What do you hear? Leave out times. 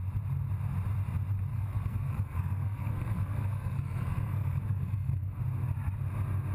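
A car's engine and road noise heard from inside the cabin at track speed: a steady, heavy low drone, with faint engine tones rising and falling as it accelerates and lifts through the corners.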